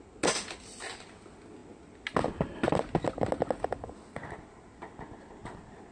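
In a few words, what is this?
airsoft rifle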